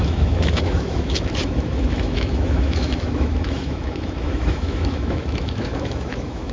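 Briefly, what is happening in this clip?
NS SGMm Sprinter electric multiple unit pulling away.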